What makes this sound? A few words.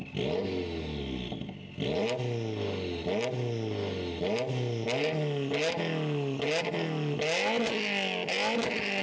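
car engine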